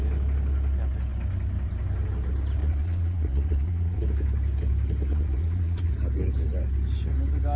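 Steady low rumble of an idling vehicle engine, with faint voices murmuring in the middle.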